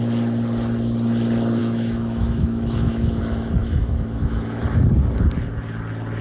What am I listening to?
Soundscapes > Other
Cesna and wind
Recorded on iPhone16